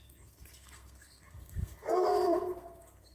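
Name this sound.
dog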